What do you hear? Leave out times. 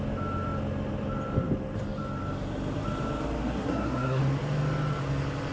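Heavy diesel engine running.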